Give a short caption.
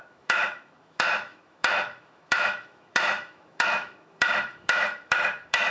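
Hammer striking a chisel to stake the bolt ends on a Ford Model T flywheel, each blow ringing.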